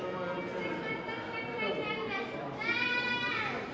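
A woman's high-pitched, wordless crying out, ending in one long wailing cry about three seconds in.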